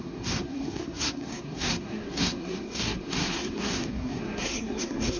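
Serrated bread knife sawing through a baked mandarin semolina cake: faint, scratchy rasps of the blade on the crust and crumb, about three strokes a second, stopping a little before the end.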